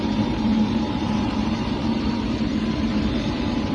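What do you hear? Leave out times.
CNC plastic pipe threading machine running as it cuts a thread into PVC pipe.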